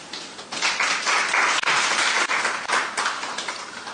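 Audience applauding: a short round of clapping that builds about a second in and fades away near the end.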